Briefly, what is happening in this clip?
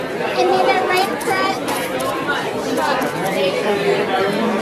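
Chatter of many people talking at once, a steady murmur of overlapping voices with scattered faint clicks.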